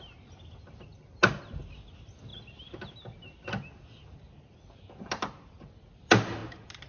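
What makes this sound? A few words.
riveting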